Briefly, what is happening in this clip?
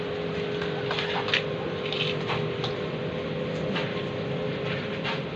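A few light clicks over a faint steady hum.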